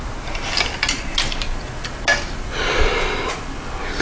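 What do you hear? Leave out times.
Metal utensils clink a few times against a ladle and pot.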